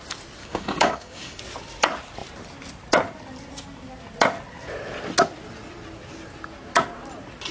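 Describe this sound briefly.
Cleaver chopping raw chicken on a wooden block.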